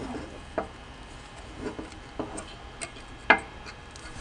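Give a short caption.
Close handling sounds of wiring work: scattered light clicks and taps of a hand tool, wire and small brass terminal screws on a metal bell mechanism.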